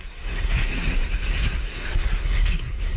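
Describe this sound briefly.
Strong wind buffeting the microphone in gusts, over the steady wash of surf.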